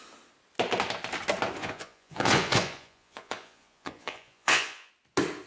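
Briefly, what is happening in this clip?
Lid of a plastic storage-bin sandblasting cabinet being set in place and its clip latches snapped shut: a run of plastic thunks and clicks.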